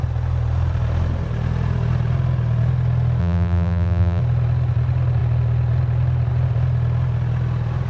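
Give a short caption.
Honda CB1000R's inline-four engine idling steadily.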